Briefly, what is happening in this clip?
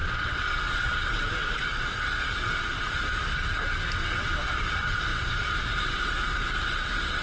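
Steady drone of a fishing boat's motor, a low rumble with a constant whine above it, unchanging throughout. A few faint clicks come through over it.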